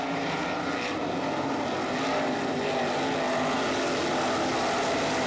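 Several winged sprint car engines running together as the pack laps the dirt oval, a steady, layered engine drone whose pitch shifts as the cars go through the turns, getting a little louder about two seconds in.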